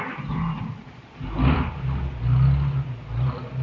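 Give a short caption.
A car engine running and revving.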